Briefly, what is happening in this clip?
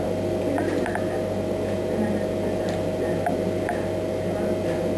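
A cat chattering at a fly: short, sharp clicking chirps, some single and some in quick clusters.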